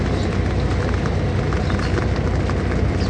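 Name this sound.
ambient noise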